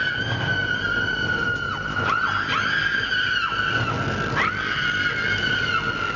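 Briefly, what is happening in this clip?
Shrill sustained tone with overtones on a horror film's soundtrack. It starts suddenly and several times dips in pitch and slides back up.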